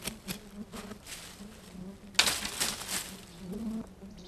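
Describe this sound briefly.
Tent fabric rustling and rubbing as it is handled and laid out on leaf litter.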